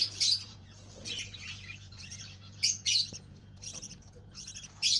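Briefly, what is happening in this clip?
Budgerigar chick making raspy begging squawks in quick repeated bursts as an adult budgie feeds it.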